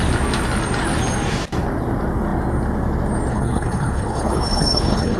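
Shuttle bus engine running with a steady low rumble, broken by a momentary gap a little under two seconds in.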